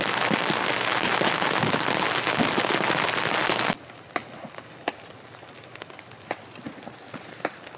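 Rain falling on a camping tarp: a dense, close hiss of many small drop-ticks. About three and a half seconds in it cuts off abruptly to a much quieter spatter of scattered single drops.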